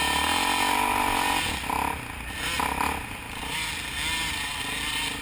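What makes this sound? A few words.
dirt bike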